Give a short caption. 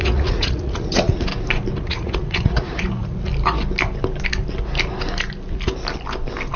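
Close-miked wet chewing and lip-smacking of a man eating mutton lung curry and rice by hand, a dense run of irregular clicks and crackles. Squishing of fingers mixing rice and gravy on a steel plate runs through it.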